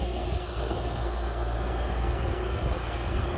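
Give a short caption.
Diesel engines of heavy earthmoving machinery, a dump truck and an excavator, running steadily with a low rumble.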